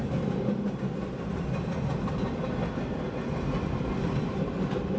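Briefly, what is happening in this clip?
Empty freight train of wind-turbine transport cars rolling past at speed, a steady loud rumble and clatter of wheels on the rails.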